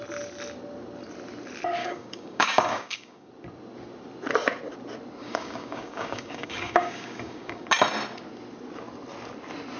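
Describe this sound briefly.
Kitchen prep handling while juicing citrus.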